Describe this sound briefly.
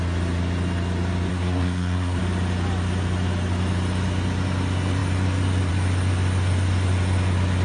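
Diesel engine of a heavy-haul tractor unit towing a bulldozer on a lowboy trailer, running with a steady low drone as it approaches.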